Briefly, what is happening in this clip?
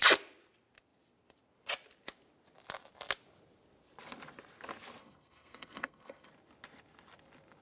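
Duct tape being pulled off the roll and torn, with the plastic door water shield crinkling as it is pressed into place. Many short, sharp rips and clicks at irregular intervals.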